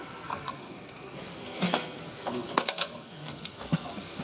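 Metal clanks and scrapes from work on a gearbox casing sitting in a galvanised steel tray, with a run of sharp knocks about one and a half to three and a half seconds in.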